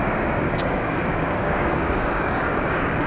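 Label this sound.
aircraft engine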